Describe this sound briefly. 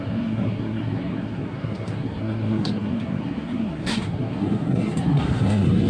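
Steady background hum and hiss, with a few light clicks of foam pieces being handled.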